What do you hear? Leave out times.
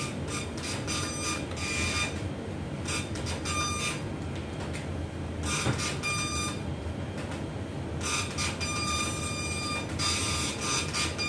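Electric baby swing cradle running, its drive mechanism giving a steady hum.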